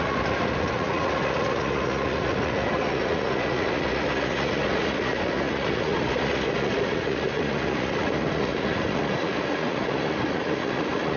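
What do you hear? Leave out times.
Freight train of covered hopper cars rolling past: a steady rumble of steel wheels on rail, with faint wheel squeal on the curve.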